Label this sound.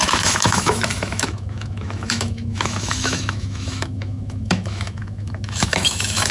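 food packaging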